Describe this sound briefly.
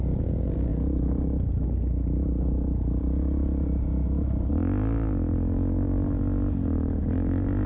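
Suzuki DR-Z400 supermoto's single-cylinder four-stroke engine running under way from the rider's own seat.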